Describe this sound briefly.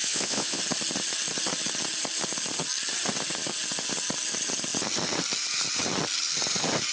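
Hand file scraping along a forged steel knife blade in repeated strokes.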